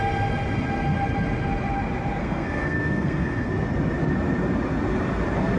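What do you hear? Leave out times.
A Stadler FLIRT electric multiple unit (TILO RABe 524) pulling out and rolling past close by, with wheels rumbling on the rails.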